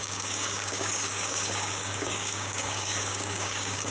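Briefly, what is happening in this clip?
Raw potato cubes frying in hot oil in a kadai: a steady sizzle with scattered crackles and pops.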